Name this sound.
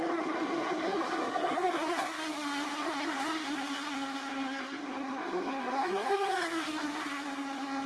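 motorcycle engine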